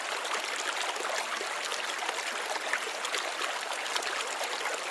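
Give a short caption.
Steady trickling, bubbling water from a small bowl reef aquarium's water circulation, with fine crackle all through.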